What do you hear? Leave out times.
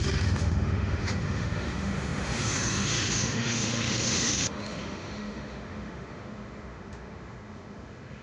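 Ambient road traffic noise, a steady mix of engine and tyre sound from vehicles on the highway.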